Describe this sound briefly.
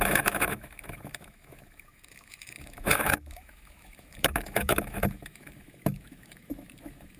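Muffled water turbulence and bubbling heard from a camera submerged in a stream.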